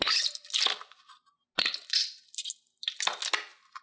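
Squeezing a mesh stress ball, giving three crackly bursts about a second apart.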